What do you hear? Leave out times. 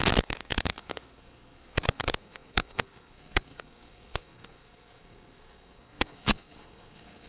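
Static from an analog FPV video receiver.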